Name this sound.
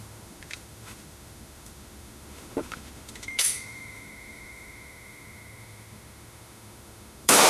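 pistol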